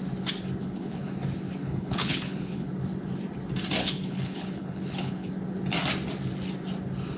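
Gloved hands patting and moving raw walleye fillets on a baking tray: a few short, soft taps and squishes, over a steady low hum.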